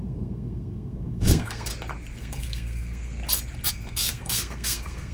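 Pump spray bottle spritzing mist over bedsheets: a quick run of short sprays, about four a second, starting about three and a half seconds in. It is preceded by a low room hum and a single click just before one and a half seconds in.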